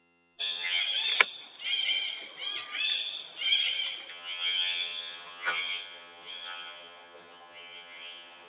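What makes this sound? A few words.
animal calls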